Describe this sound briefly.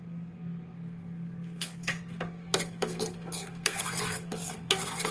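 Spices and ginger-garlic paste sizzling in hot oil in a kadhai, with a steel ladle stirring and scraping against the pan in several spells of quick strokes. A steady low hum runs underneath.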